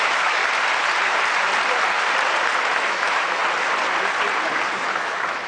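A large audience applauding to welcome a speaker who has just been introduced; the clapping holds steady, then fades near the end.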